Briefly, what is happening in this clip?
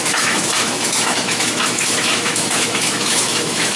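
A small dog and kittens scuffling in play: irregular quick clicks and taps of claws and paws on a hard floor.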